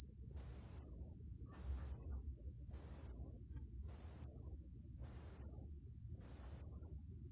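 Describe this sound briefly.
Pale bell cricket (담색방울벌레) singing at 28 °C.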